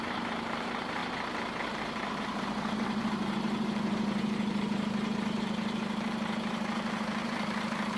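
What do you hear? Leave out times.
Mercedes-Benz Axor 3340 tipper's straight-six diesel engine idling steadily.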